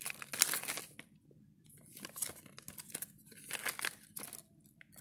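A clear plastic parts bag holding a set of RC car shock absorbers crinkling and rustling as it is handled, in several irregular bursts.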